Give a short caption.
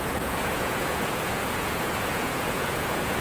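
Fast river water rushing over rocks in rapids, a steady, unbroken noise of running water.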